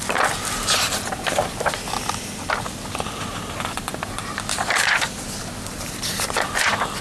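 Paper pages of a textbook being leafed through: a few soft rustles and swishes, the loudest about four and a half seconds in and another near seven.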